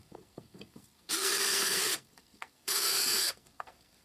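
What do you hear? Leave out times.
Cordless drill-driver spinning loosened screws out of the back plate of a three-jaw lathe chuck, in four short runs of a steady whine. Light clicks come between the runs.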